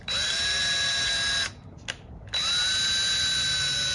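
Cordless drill boring holes into a pine board. The motor runs twice, each time winding up to a steady whine, with a brief blip before the first run and a click in the pause between them.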